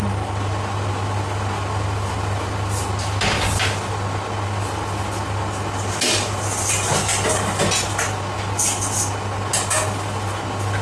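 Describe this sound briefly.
Kitchen sounds during cooking: a steady low hum with a noisy hiss, broken by a handful of sharp clinks and knocks of cookware and utensils.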